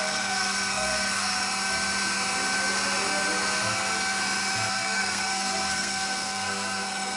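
Electric stand mixer running steadily, its motor giving a constant whine as it mixes batter.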